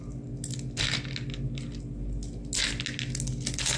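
Plastic packaging of a supplement bottle crinkling and crackling as it is handled and unwrapped, in two spells: one about half a second in and a longer one near the end.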